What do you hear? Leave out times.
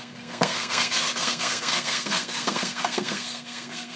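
Paper towel rubbed back and forth over the finished surface of a wooden board, wiping off water and softened hide glue.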